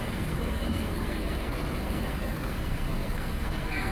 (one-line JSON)
{"title": "Ruifang Station, New Taipei City - Square", "date": "2012-11-13 18:45:00", "latitude": "25.11", "longitude": "121.81", "altitude": "63", "timezone": "Asia/Taipei"}